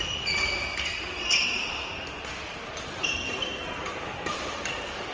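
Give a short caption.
Badminton rally: racket strikes on the shuttlecock at irregular intervals, mixed with short high squeaks of shoes on the court floor.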